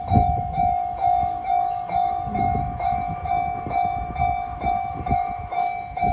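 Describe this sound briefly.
Japanese level-crossing warning bell ringing in a steady, rapid repeating ding as the barrier arms lower, the signal that a train is approaching. Irregular low gusts of wind buffet the microphone underneath.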